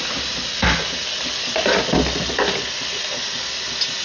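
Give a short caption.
Tap water running steadily into a steel bowl in a stainless-steel kitchen sink.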